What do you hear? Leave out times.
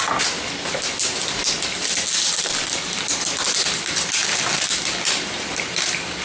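Foil wrapper crinkling in irregular bursts as it is unwrapped and crumpled in the hands.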